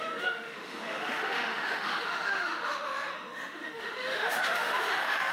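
Studio audience laughing, growing louder near the end.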